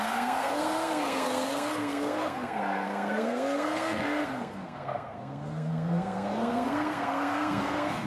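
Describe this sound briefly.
Nissan S13 drift car's engine revving up and down through a slide, with its rear tires squealing and spinning into smoke.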